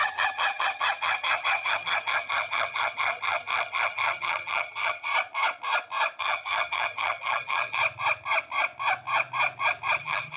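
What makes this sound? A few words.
rooster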